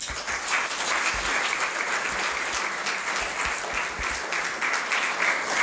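Audience applauding, the clapping starting abruptly and going on steadily.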